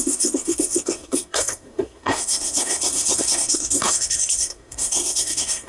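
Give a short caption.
Felt-tip sketch pen rubbing and scratching on paper as a drawing is coloured in, in runs of quick back-and-forth strokes, with scattered sharp clicks and taps.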